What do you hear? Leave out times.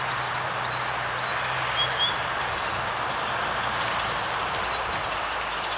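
Woodland ambience: small birds giving many short, high-pitched chirps over a steady rushing background.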